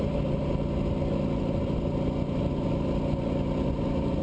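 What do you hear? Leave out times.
Cruiser motorcycle engine running steadily while riding on the highway, with a low rumbling noise underneath.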